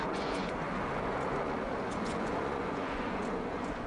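Jet engines of an Airbus A350-900 (Rolls-Royce Trent XWB) running loud and steady as the airliner rolls on the runway for takeoff.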